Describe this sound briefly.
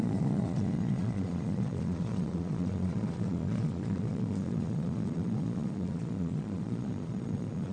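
Jet airliner cabin noise during takeoff: a loud, steady rumble of engines and rushing air.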